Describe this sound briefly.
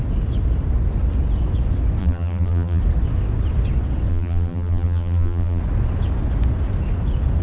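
Outdoor ambience: a steady low rumble with small birds chirping, short high calls scattered throughout.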